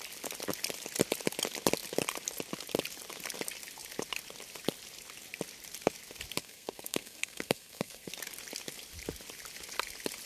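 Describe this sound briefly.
Steady rain: an even hiss dotted with many sharp, close drop impacts ticking on a surface.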